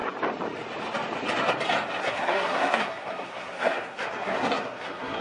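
Steel box scraper dragged over frozen ground, a loud, dense scraping clatter with many quick knocks.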